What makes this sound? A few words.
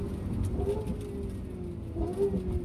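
car engine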